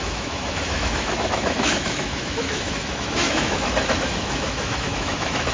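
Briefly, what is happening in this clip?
Freight train rolling past, a steady heavy rumble with the wheels clicking now and then over rail joints.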